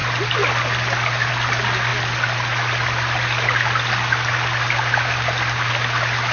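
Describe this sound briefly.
Small stacked-stone garden waterfall splashing and trickling steadily, with a steady low hum underneath.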